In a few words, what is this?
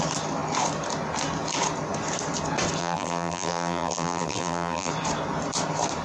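slime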